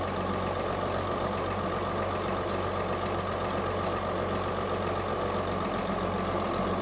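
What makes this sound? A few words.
tractor engine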